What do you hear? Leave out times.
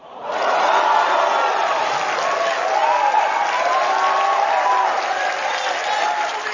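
Tennis rally on a hard court.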